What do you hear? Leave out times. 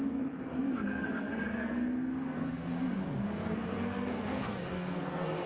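Drag-strip car engines.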